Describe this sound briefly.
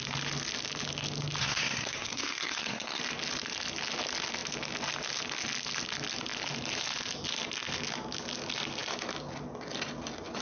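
Thin clear plastic bag holding small metal mounting clips, crinkled in the fingers and worked open by hand, in long stretches of crackling with short pauses between them.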